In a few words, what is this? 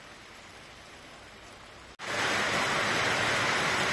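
rain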